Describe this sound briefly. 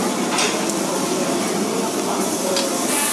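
Shrimp sizzling on a hot tabletop grill plate as metal tongs turn them.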